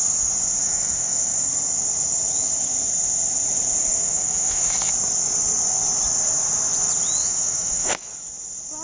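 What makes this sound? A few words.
insects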